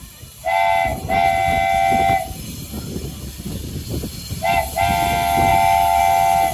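Darjeeling Himalayan Railway narrow-gauge steam locomotive sounding its whistle twice, each time a short toot followed by a longer steady blast, about half a second in and again about four and a half seconds in, over a rough rumble.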